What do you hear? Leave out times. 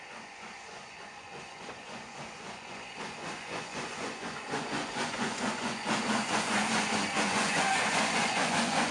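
Steam-hauled passenger train, led tender-first by Southern Railway Schools class 4-4-0 No. 925, pulling out and passing close by, its coach wheels clattering rapidly over the rail joints.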